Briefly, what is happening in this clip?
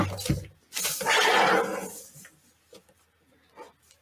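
Swingline paper trimmer in use.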